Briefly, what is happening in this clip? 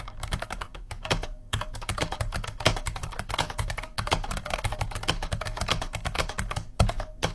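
Continuous typing on an IBM Model M15 Adjustable keyboard with buckling-spring switches.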